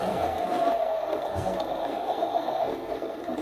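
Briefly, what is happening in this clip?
Toy washing machine's small electric drum motor running through its automatic drum-clean cycle, a steady whine that drifts slightly up and down in pitch.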